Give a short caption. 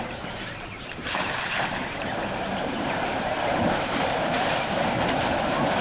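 African elephants wallowing in wet mud: squelching, sloshing and a few sharp wet slaps.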